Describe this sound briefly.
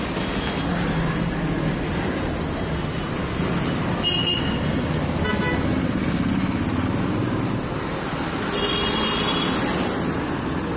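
Steady street traffic of passing motorcycles and scooters, with short horn toots.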